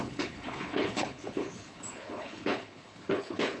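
Several short knocks and rattles as small monkeys clamber over a hanging plastic bucket and rope.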